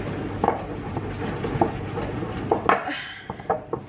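Wooden spoon stirring stiff chocolate cookie dough in a glass mixing bowl, with irregular knocks and scrapes of the spoon against the glass, more frequent in the second half.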